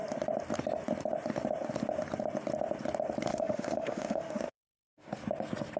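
Hand churner (madhani) spun back and forth in a steel pot of cream: a fast, rhythmic clatter and knocking of the churner against the pot with a wet churning of the cream, which is just turning smooth and thick on its way to butter. The sound drops out for about half a second near the end.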